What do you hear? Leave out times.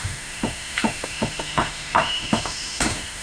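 A blade chopping into a length of green bamboo.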